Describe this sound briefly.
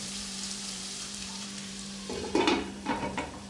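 Sliced red onions sizzling in oil in a non-stick frying pan over a steady low hum.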